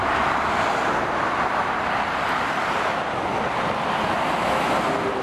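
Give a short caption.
Motorway traffic of lorries and cars passing: a continuous rush of tyre and engine noise that swells and eases as each vehicle goes by.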